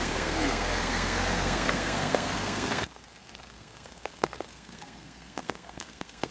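Rain: a steady hiss, then after a sudden drop in level about three seconds in, irregular sharp ticks of raindrops falling close by.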